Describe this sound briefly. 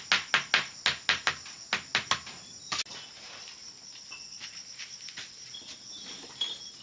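Crickets chirring steadily and high throughout.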